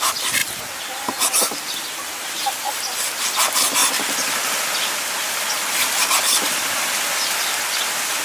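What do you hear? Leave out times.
Cleaver slicing raw beef on a wooden chopping block.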